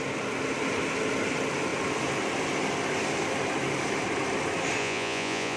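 Ford EcoSport engine running steadily at idle while misfiring, its cylinder 4 misfire later confirmed by code P0304, heard from under the open hood along with the electric radiator cooling fan.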